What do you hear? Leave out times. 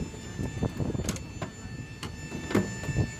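Footsteps and knocks on metal boarding stairs.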